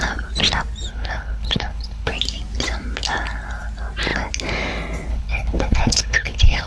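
Close-up whispering into the microphone, with breathy hissing and many sharp clicks between the phrases.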